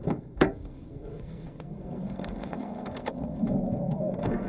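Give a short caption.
Toyota Aygo's 1.0-litre three-cylinder engine.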